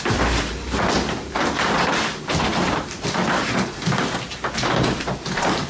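Footsteps and handheld-camera handling noise in an empty room: a string of soft, irregular knocks, about one or two a second.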